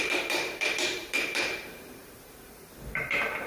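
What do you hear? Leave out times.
Quick light hammer taps on a piston crown, driving the piston and its rings through a ring compressor into a cylinder bore of a Toyota 1GR-FE V6 block.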